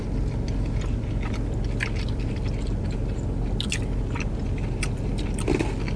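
Two people chewing bites of a spicy grilled chicken sandwich on a soft multigrain bun, with small wet mouth clicks here and there, over a steady low hum inside a car cabin.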